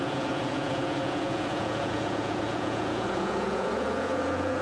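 Nissan Patrol 3.0-litre turbo diesel running on a chassis dyno, driving its wheels on the rollers: a loud, steady engine and drivetrain drone.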